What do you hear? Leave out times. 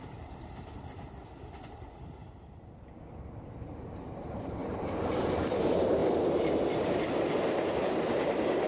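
Bandung Raya local passenger train rolling past on the track, its coaches' wheels running over the rails.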